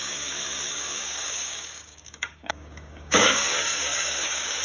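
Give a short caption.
Cordless drill driving a 5 mm hex bit, backing out the two bolts that hold a car's taillight.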